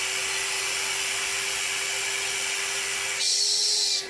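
Balloon-stuffing machine's vacuum motor running steadily, pulling the air out of the chamber so the stuffing balloon inflates inside it. Its hum rises slightly in pitch, and a louder hiss joins in near the end.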